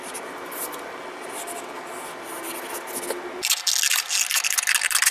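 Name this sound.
scissors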